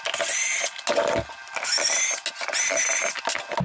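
Extruded aluminium battery case being worked off its cell pack: metal sliding and scraping against metal, with high squeals in three spells and small clicks between them.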